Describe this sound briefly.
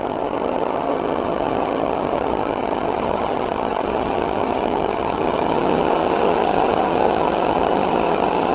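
Claas Jaguar forage harvester chopping maize for silage beside a tractor and trailer: a steady, loud drone of engine and chopper.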